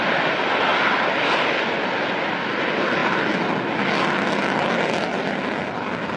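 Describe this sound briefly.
Fighter jet engines running at high power on the runway: a loud, steady rush of jet noise with a thin whine through it, swelling and easing.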